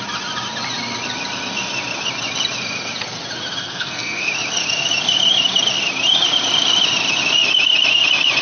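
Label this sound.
RC car motor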